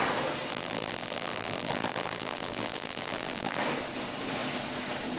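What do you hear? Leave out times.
Horizon SPF-20A stitcher-folder running through its automatic setup.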